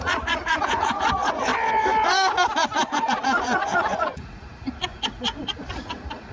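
People laughing loudly in quick, rapid bursts, which stop suddenly about four and a half seconds in. Fainter, scattered background sounds follow.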